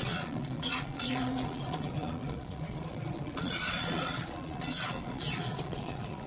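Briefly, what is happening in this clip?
A spoon scraping and stirring through a pot of tarka, chana dal cooked with chicken, in uneven strokes over a steady low hum.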